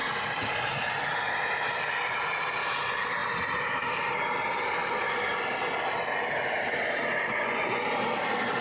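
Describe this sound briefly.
Model train running along the track with the microphone riding on it: a steady rumble of wheels on the rails, with a motor whine that drifts up and down in pitch.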